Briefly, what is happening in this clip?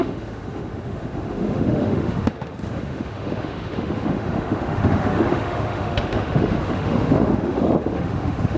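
Fireworks-display ambience.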